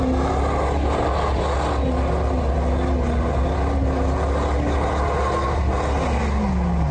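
Truck engine revved up and held at high revs with slight wavering, then dropping back down near the end, over a steady low rumble.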